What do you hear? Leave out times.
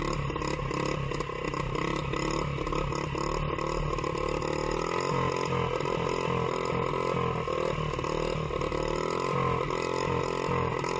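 Dirt bike engine running steadily as the bike cruises along a road, heard from the rider's position on the bike.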